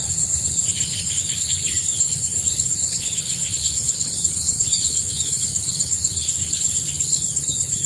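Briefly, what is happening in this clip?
Steady high-pitched trilling of insects, a cricket-like chorus, over a low even background rumble.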